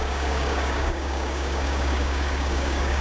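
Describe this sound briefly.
Van engine idling, a steady low rumble with road-noise haze.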